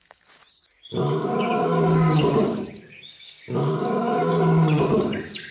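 Lion roaring: two long, deep roars, one after the other with a short break between them.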